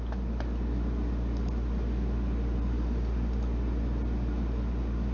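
A steady low hum with a faint hiss behind it, the constant background noise of a small room, with a few faint clicks.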